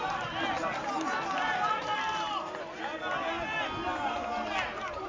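Several men's voices shouting and calling out at once on an amateur football pitch, overlapping and unscripted, the players and onlookers reacting to the play.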